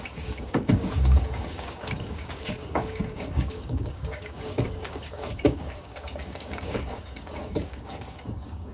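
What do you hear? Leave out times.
A lamb being handled on a livestock scale: scattered light knocks and shuffles.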